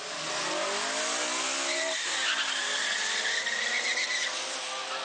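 Two cars, a Honda Civic Si and a white sedan, launching side by side from a drag-strip start line and accelerating hard. The engine note climbs steadily, breaks and drops about two seconds in at an upshift, then climbs again as the cars pull away.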